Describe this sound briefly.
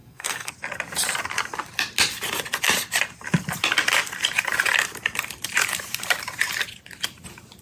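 Hands unwrapping a Mini Brands toy capsule.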